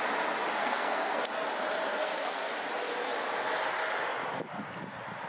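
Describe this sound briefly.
Road traffic passing on the street: the noise of motor vehicles.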